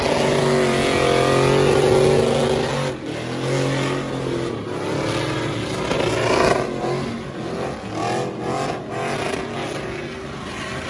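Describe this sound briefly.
Pickup truck engines held at high revs, the pitch rising and falling over and over as the trucks spin donuts, with spinning tires hissing underneath.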